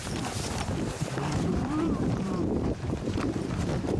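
A bull giving a long, wavering low moo about a third of the way in, over the rustle and footfalls of someone walking briskly through dry pasture grass with a handheld camera.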